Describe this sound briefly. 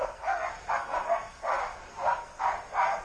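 Pig dogs barking in a rapid, continuous run, the barks coming thicker and louder as it goes: dogs bailing a pig, holding it at bay.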